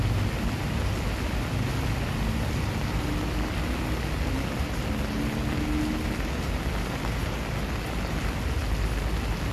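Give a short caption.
Steady rain pouring onto a water-covered paved driveway and garden foliage, an even hiss of splashing drops.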